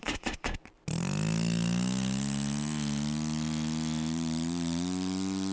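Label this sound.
helicopter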